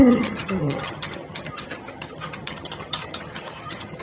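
A man's loud, drawn-out yawn, his voice gliding down in pitch over about a second. Light scattered clicks and rustles follow.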